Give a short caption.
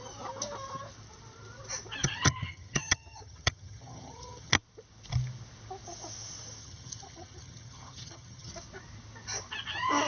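Backyard hens and roosters clucking.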